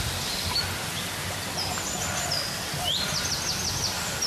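Birds chirping, with a rapid high trill about three seconds in, over a steady low rumble and a brief knock at the start.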